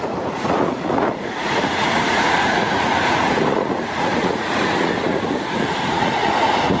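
Taiwan High Speed Rail 700T train running past at speed: a steady rushing noise with a faint steady whine and wind buffeting the microphone.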